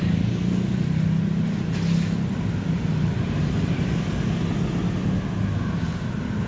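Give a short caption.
Steady road noise of motor traffic on a city street, with car and motorcycle engines passing.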